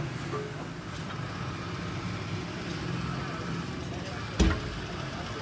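Heavy cast iron tractor transmission housing being tipped over and set down, with a sharp metallic clank about four and a half seconds in and another knock at the very end. A steady low engine-like drone runs underneath.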